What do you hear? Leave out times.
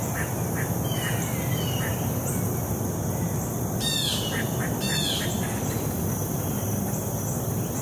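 Black-bellied whistling ducks calling several times, each call a quick run of whistled notes falling in pitch, over a steady high-pitched insect drone.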